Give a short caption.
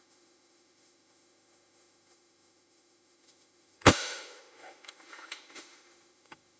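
Night insects chirring steadily at a few high pitches.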